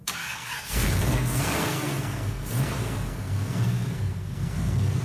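Rat rod truck's engine being revved: after a brief dip it comes up loud about half a second in and keeps running hard, the revs swelling and easing several times.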